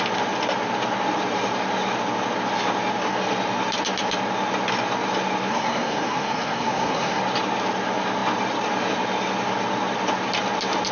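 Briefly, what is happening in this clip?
Small hammer knocking apart plaster investment to free an aluminium casting: sharp knocks in quick runs.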